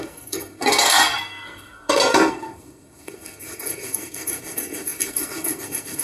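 Ripe palmyra palm fruit rubbed by hand against an upturned perforated aluminium rice-washing bowl to force the pulp out: two louder bursts about one and two seconds in, then from about three seconds in a quick, even rasping rhythm of strokes.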